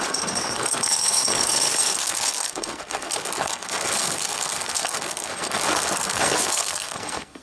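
Oreo O's cereal poured from a foil bag into a glass bowl: a dense, steady rattle of hard cereal pieces hitting the glass and each other, which stops about six and a half seconds in.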